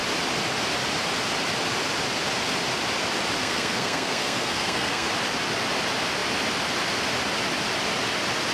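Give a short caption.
Jog Falls, a tall waterfall on the Sharavathi River.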